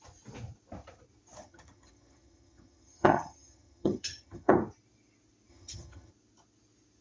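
Small clicks and taps of a screwdriver and a wall receptacle being handled at wooden wall framing, with three sharp knocks about halfway through.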